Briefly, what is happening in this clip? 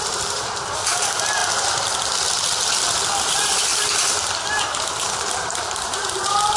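Players' voices shouting at a distance, unintelligible, over continuous rustling and wind noise on a moving microphone.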